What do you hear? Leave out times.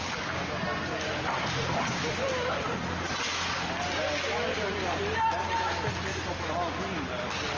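Ice hockey game in an indoor rink, heard from the stands: spectators' voices chattering over a steady low hum, with a few sharp clacks from sticks and puck on the ice.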